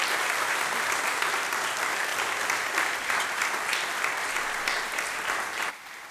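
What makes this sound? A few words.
applause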